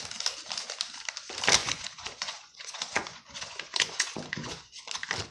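Paper bag crinkling and rustling as a hand rummages inside it, with plastic markers clicking and knocking together.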